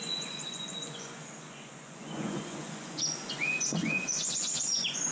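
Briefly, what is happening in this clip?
Small songbirds singing and chirping.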